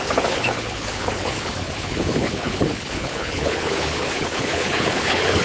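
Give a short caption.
Open-sided safari truck driving along a rough dirt track: engine running with a low rumble, plus road noise and small irregular knocks as it jostles over the ground.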